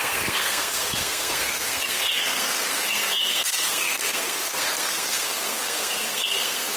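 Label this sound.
forest ambience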